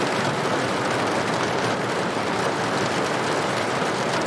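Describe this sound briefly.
Heavy rain falling steadily on a metal roof, a dense, even hiss of drops with no let-up.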